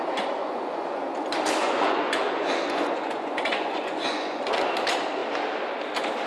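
Wheels of a child's pedal go-kart rolling over a polished stone floor: a steady rolling noise with irregular clicks and knocks.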